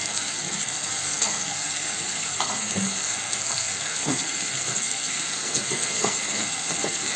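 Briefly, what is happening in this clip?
Marinated pork pieces frying in oil in a small marble-coated electric multi-cooker pot: a steady sizzle that grows slowly louder, with a few small pops.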